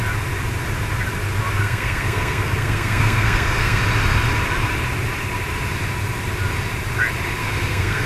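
Wind rushing over the camera microphone of a paraglider in flight: a steady low rumble and hiss, with a few faint short chirps over it.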